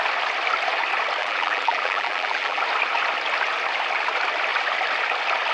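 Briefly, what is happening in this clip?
Small rocky stream tumbling down a little cascade over stones, a steady, unbroken rush and trickle of water.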